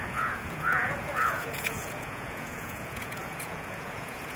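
A crow cawing three times, about half a second apart, over a steady outdoor background hiss; a single sharp click follows a moment later.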